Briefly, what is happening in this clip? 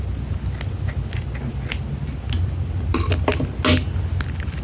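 Scissors cutting the tip off a plastic piping bag.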